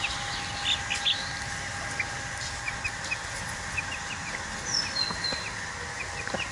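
Chicks peeping: short, high chirps repeated every fraction of a second, with a hen nearby.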